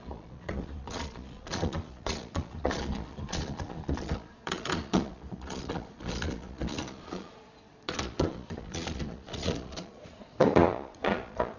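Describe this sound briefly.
Ratchet wrench clicking in quick runs with short pauses as the lock nuts on a dry-cell HHO generator's end plate are loosened.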